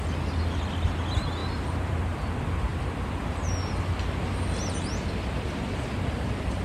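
A steady low rumble with a few faint, high bird chirps scattered over it.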